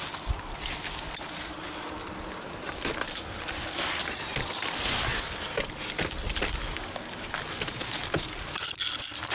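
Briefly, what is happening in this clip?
Ice axes and crampons striking and scraping into snow-covered ice, in irregular sharp knocks, with carabiners and other metal climbing gear clinking.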